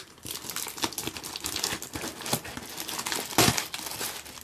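Packing tape and plastic wrapping being peeled and torn off a cardboard shipping box: irregular crackling and crinkling, with one louder rip about three and a half seconds in.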